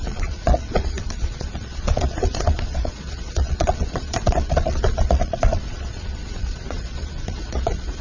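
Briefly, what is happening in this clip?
Typing on a computer keyboard.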